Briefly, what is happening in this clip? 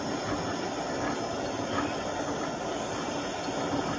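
Gas torch flame hissing steadily while a thick glass bottle is turned in it, heating the glass to crack it apart.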